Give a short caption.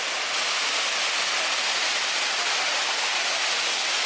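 Rushing water of a mountain stream tumbling over small cascades: a steady hiss that slowly grows louder.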